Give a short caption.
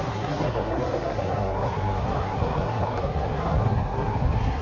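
A business jet's engines running as it comes in to land, a loud, steady roar with a deep rumble.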